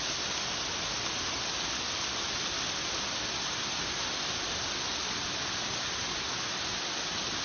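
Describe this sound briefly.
Nabegataki waterfall's thin curtain of water falling onto rocks and a shallow pool: a steady rush of falling, splashing water with a bright hiss.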